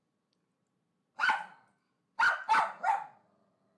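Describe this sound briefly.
Cairn terrier barking in short, sharp yaps at a kibble stuck out of reach under her crate.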